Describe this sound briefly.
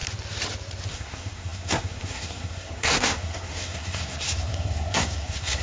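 Ears of corn in their husks handled and dropped into a woven plastic feed sack, which rustles and crinkles in about six short bursts.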